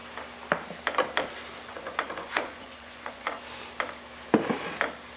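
Irregular light knocks and clicks of food preparation at a counter, about two or three a second: a kitchen knife tapping on a cutting board, with a measuring cup and jars being handled.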